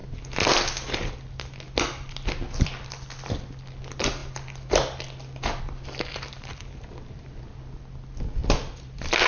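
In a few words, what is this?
slime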